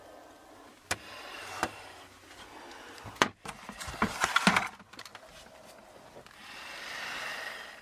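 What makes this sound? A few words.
ductwork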